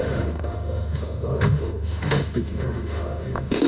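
Hand tools and metal parts being handled: a few scattered clicks and clunks over a steady low hum, with a sharper knock near the end.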